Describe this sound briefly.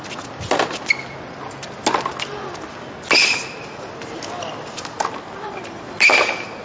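Tennis rally.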